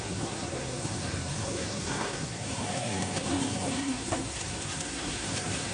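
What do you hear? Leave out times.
Stick-welding arc crackling and hissing steadily as an electrode is run along a crack in a rear axle housing, over a low steady hum.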